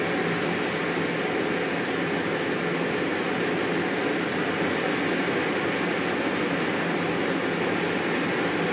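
Jet aircraft in flight heard from inside its closed cockpit: a steady, even rush of engine and airflow noise with a faint hum under it.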